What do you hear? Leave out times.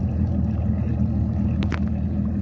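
Outboard motor idling steadily on a bass boat, a low even hum.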